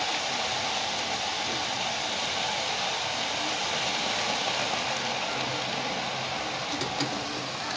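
Cut vegetables (squash, chayote, string beans, okra) sizzling steadily in hot oil in a pan on a gas burner, with a few light clicks about six and a half seconds in.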